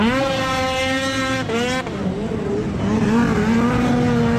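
Snowmobile engine revving up and held at a steady high pitch as the sled skims across open water. About two seconds in that pitch falls away, and another snowmobile engine climbs and holds high.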